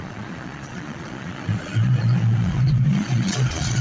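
A motor vehicle's low engine rumble comes in about halfway through and grows loud. Near the end, a short burst of wing flapping as rock pigeons take off from the street.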